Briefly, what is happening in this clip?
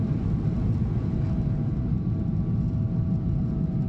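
Cabin noise of a Boeing 777-300ER climbing out after takeoff, heard from inside the cabin: a steady, loud roar of its GE90 jet engines and rushing air.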